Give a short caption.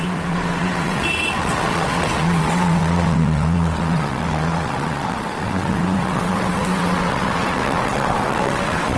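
Ferrari and other supercar engines driving in city traffic.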